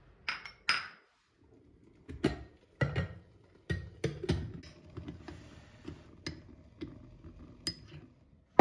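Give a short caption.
Hands working at a tabletop: a few thunks.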